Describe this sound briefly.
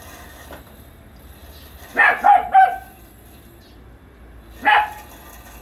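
Italian greyhound barking in short, high-pitched barks. The barks come singly and in quick runs.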